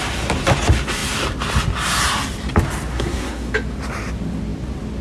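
Paper rustling with a few light knocks from handling, typical of a page being turned.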